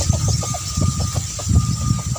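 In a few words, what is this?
rooster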